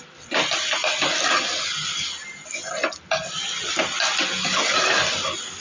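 Wooden spoon stirring prawns through a thick tomato-onion masala in a terracotta clay pot, scraping and clicking irregularly against the pot, with the food sizzling underneath.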